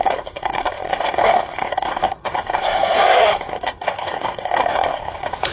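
Polterpod spirit box sweeping through radio stations: a choppy static hiss broken by brief drop-outs.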